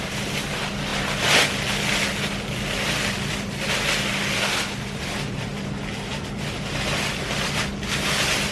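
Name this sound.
plastic bag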